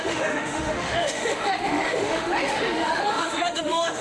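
Several people talking at once: overlapping chatter of voices in a large hall.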